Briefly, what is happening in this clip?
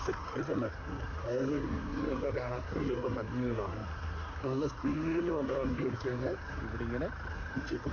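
A man talking over the steady hum of a car engine running.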